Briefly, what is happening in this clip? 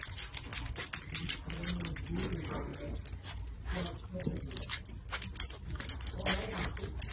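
A small dog sniffing and nosing among a baby's blankets: quiet, irregular rustling and light, high clicking.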